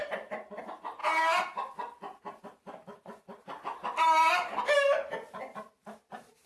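Flock of hens and a rooster calling: a rapid run of short clucks broken by loud, drawn-out calls about one and four seconds in, dying away near the end. The keeper guesses such outbursts may warn the flock of a predator.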